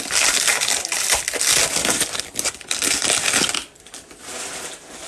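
Foil trading-card pack wrapper crinkling and tearing as it is ripped open and crumpled by hand. The crinkling stops about three and a half seconds in, leaving a faint rustle.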